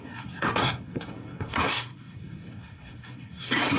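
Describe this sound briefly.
Dishes and cutlery clattering in a kitchen, first a few sharp clinks.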